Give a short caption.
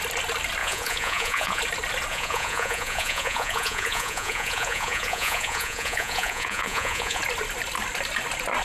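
Water sloshing and trickling in a plastic gold pan as it is dipped and swirled in a shallow creek to wash out the sediment, with a few sharper splashes.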